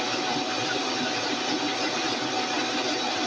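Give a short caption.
Countertop blender motor running steadily while oil is slowly poured into it, emulsifying a tamari vinaigrette.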